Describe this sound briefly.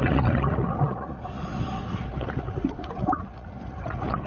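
Underwater scuba regulator breathing.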